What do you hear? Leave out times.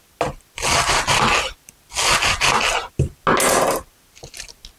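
Knife cutting through crisp romaine lettuce on a wooden cutting board, in several runs of quick cuts with short pauses between.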